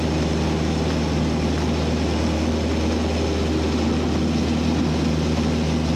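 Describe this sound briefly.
Cessna 172M's four-cylinder Lycoming piston engine and propeller running, heard from inside the cabin while the aircraft rolls on a grass airfield.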